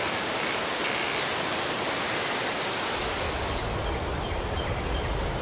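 Outdoor rural ambience: a steady rustling hiss of wind through grass and flowering plants, with a few faint high chirps. About three seconds in, a low wind rumble on the microphone sets in.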